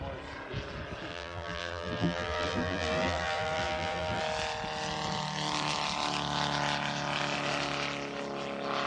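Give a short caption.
The Valach 420 petrol engine and propeller of a 4.5 m radio-controlled Yak 54 aerobatic plane flying overhead.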